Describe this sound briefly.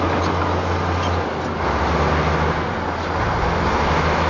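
Crawler bulldozer's diesel engine running steadily while the blade pushes rock and soil.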